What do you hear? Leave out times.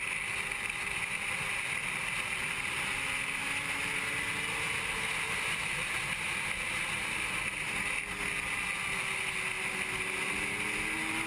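Honda CBR600RR's inline-four engine at racing speed, its revs climbing again and again and dropping at each gear change, under a steady rush of wind noise.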